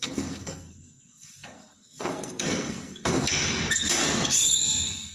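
A metal barrel bolt on a door being worked and the door opened. A click, then scattered knocks, then a loud stretch of rattling and scraping in the second half, with some high metallic ringing near its end.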